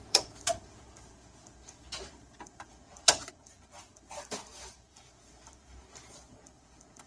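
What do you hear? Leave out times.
A few separate sharp clicks and knocks from plastic: the mains power plug being handled and pushed into the rear inlet of a Canon iR 1600 copier.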